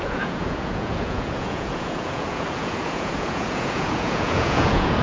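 Sea waves washing over a rocky shore, swelling louder near the end, with a single short click at the very start.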